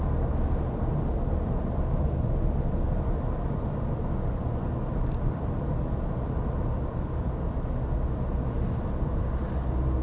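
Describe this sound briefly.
Ford Fiesta ST on the move.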